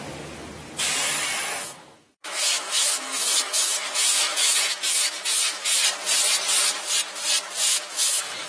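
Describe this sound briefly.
Dual-action airbrush fed by a compressor, spraying thin coats of black acrylic paint.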